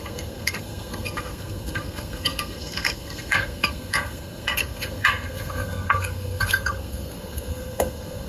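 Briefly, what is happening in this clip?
Irregular sharp clicks and small metal clinks from handling a compact portable gas camping stove and its fuel canister as the stove is unfolded and fitted.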